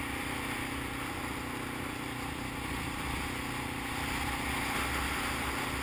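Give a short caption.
Motorcycle engine running at a steady cruising speed, with heavy wind noise on the microphone.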